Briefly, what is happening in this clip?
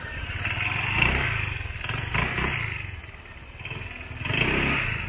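Street traffic.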